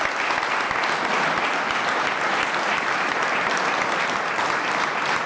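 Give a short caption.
Crowd applauding, a steady dense clapping that keeps going.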